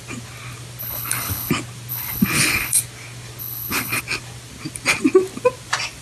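Soft rustles, bumps and small knocks of a toddler clambering over a fabric couch, with a short breathy sound about two seconds in, over a low steady hum.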